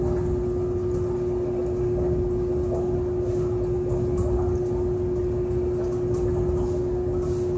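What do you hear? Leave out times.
Water-filled acrylic columns of a fluid-air displacement gravity generator running: a steady hum holding one constant tone over a low rumble, with water sounds and faint, irregular ticks.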